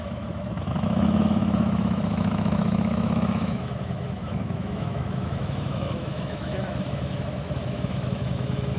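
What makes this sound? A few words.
motorcycle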